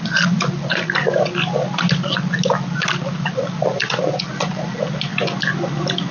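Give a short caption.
Close-up chewing and crunching of firm mango slices.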